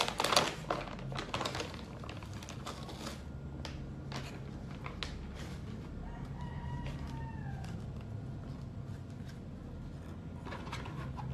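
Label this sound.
rooster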